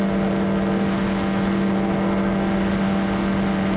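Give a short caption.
Powered parachute's engine and propeller running at a steady pitch, heard from the pilot's seat.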